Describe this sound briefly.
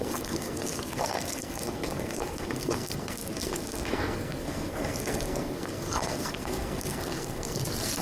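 A man eating chicken curry and rice with his fingers: close chewing and biting.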